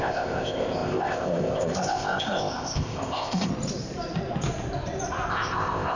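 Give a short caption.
A futsal ball being kicked and bouncing on a sports-hall floor: scattered thuds that echo through the large hall over steady chatter from players and spectators.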